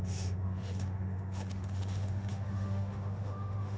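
A steady low hum under faint, distant shouts of players on the field.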